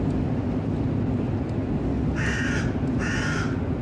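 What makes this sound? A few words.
crow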